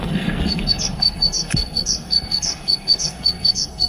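A small songbird singing a rapid, evenly repeated high phrase of short notes, each a flat note followed by an upward sweep, about five a second, starting about half a second in. A single sharp click cuts across it about two seconds in.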